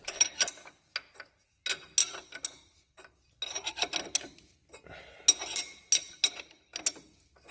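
Steel wrench turning the nut onto the fuel injection pump's drive shaft: bursts of metallic clicking and clinking, a few strokes at a time with short pauses between.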